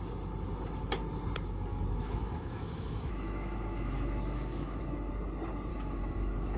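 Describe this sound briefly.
JCB 3DX backhoe loader's diesel engine running steadily while its backhoe arm digs into dirt. A few sharp clanks and knocks are scattered through.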